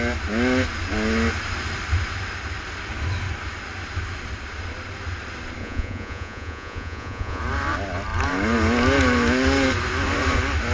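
Offroad racing engines revving hard over a steady low rumble. The pitch climbs and drops in quick sweeps around the start, then again more strongly from about seven seconds in.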